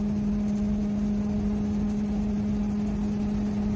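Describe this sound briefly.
Tractor-driven groundnut cleaning machine running, its blower and shaking sieve working peanuts: a steady mechanical hum with one strong constant low tone, unchanging throughout.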